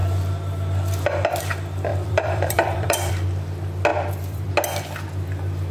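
Hand tossing a chopped salad of lettuce, cabbage and vegetables in a large bowl: irregular rustles and clicks of leaves and vegetables, over a steady low hum.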